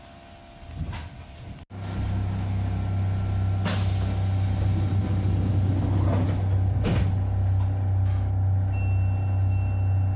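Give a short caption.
Electric commuter train's under-floor equipment running with a loud, steady hum and a low pulsing while the train stands at a platform.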